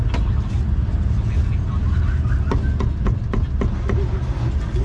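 Meat cleaver chopping meat on a chopping board: a single chop, then a quick run of six chops about three a second. Under it runs a steady low rumble of street traffic.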